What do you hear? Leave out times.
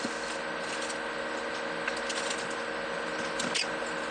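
Sparse small clicks and taps of through-hole resistors and their wire leads being handled on a desk, about a dozen in all and irregularly spaced, over a faint steady electrical hum.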